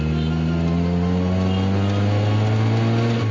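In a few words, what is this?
car engine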